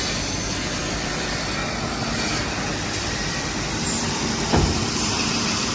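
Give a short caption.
Holztek CNC travelling-blade panel saw running steadily while batch-cutting wood blanks.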